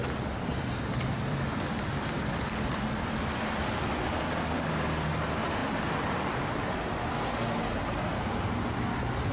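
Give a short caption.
Steady street traffic noise.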